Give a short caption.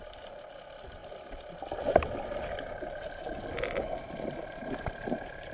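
Underwater sound picked up by a submerged camera.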